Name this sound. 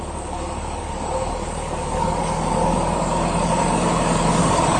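backhoe loader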